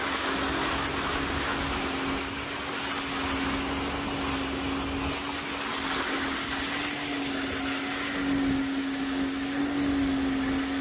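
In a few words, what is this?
outboard motor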